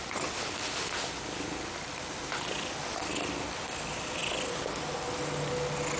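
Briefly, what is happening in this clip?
A kitten purring steadily while being stroked, with a few small clicks and rustles.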